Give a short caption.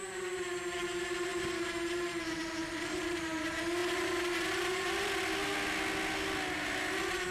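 Scorpion M-2204-2300KV brushless motors and propellers of a Robocat 280 FPV quadcopter whining in flight, the pitch wavering up and down with throttle changes.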